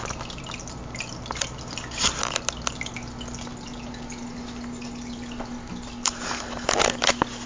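Aquarium filter running, its water trickling and dripping back into the tank, with a low steady hum. Scattered sharp ticks, a few around one and a half to two and a half seconds in and a cluster near the end.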